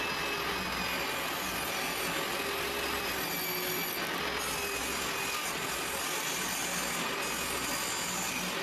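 Table saw running and cutting a pine board as it is fed through the blade, a steady saw noise with a faint wavering whine.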